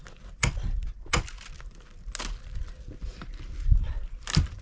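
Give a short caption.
Irregular crunches, scrapes and sharp knocks of a man working on dry, stony ground: footsteps in loose dirt and gravel and dry branches being handled and dragged.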